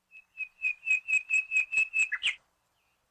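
A quick run of about ten short, high whistled notes, about four a second, ending with a brief dip and an upward sweep.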